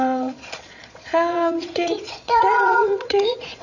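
A toddler singing wordless held notes, a few sung tones separated by short pauses. A wavering note comes about three seconds in, and a quick high falling squeal comes near the end.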